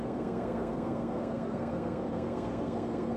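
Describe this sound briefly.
Glory hole reheating furnace running with a steady burner roar and a constant low hum.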